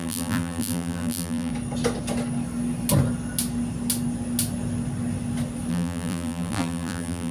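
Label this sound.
gas stove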